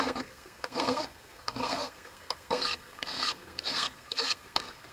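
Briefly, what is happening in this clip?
Hand rubbing strokes on the brass nose cap of a flintlock rifle's wooden forend.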